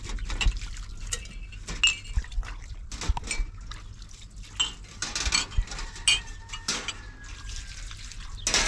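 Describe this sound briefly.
Household dishes and utensils clinking and knocking irregularly, with liquid splashing and a few longer swishing sounds.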